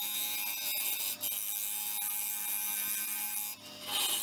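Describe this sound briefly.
Flat scraper cutting inside a spinning wood-and-resin bowl on a lathe, giving a loud high-pitched screech.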